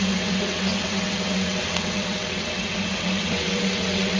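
Steady hum and whir of a small electric motor running, with a constant low tone and an even hiss.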